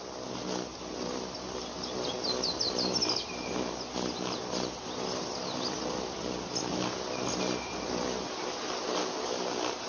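Swordbill hummingbird hovering at a flower, its wings making a steady low hum. High bird chirps sound over it, with a quick run of them about two and a half to three and a half seconds in.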